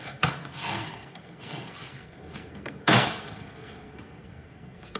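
Plastic case of an Asus F555L laptop being pried apart along its seam with a pizza-cutter opening tool: soft scraping and rubbing, one loud sudden crack about two and a half seconds in, then small scattered clicks near the end.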